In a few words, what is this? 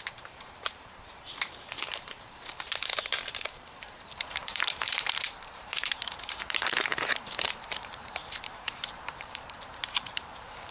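plastic wrapper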